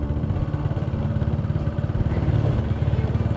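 Small motorbike engine running steadily while riding, a low even rumble.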